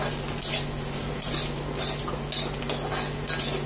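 A spatula stirring spiced gourd slices in a kadai, tapping and scraping against the pan in sharp clicks about once a second, over a steady low hum.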